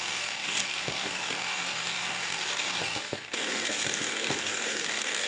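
A small motor running steadily, with a faint fast knocking. Its sound changes abruptly about three seconds in.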